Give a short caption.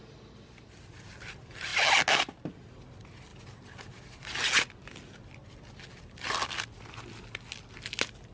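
Green husks being ripped by hand off ears of fresh sweet corn.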